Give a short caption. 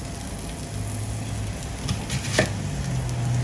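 Onion halves being set down on a hot grill pan: a few soft knocks over a faint sizzle of the fat in the pan.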